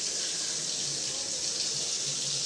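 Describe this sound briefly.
Kitchen tap running in a steady full stream, filling a container to the top.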